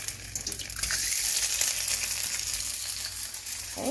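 Egg frying in a hot nonstick frying pan, a steady high sizzling hiss that swells about a second in as the freshly cracked egg lands in the pan.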